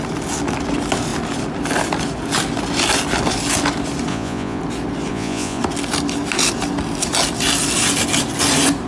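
Cardboard and plastic packaging of a Pokémon Hidden Fates collector box being forced open by hand: irregular snaps, scrapes and crinkling, with a longer rough tearing stretch near the end.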